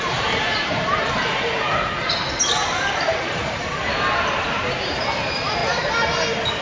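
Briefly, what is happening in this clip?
Basketball court in play, heard faintly.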